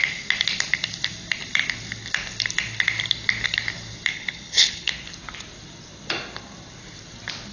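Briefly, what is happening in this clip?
Mustard seeds spluttering in hot oil in a stone kadai for tempering.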